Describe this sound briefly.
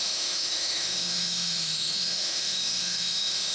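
KY202 toy coaxial micro helicopter's small electric motors and twin rotors whining steadily at a high pitch in flight, with a few brief dips in pitch.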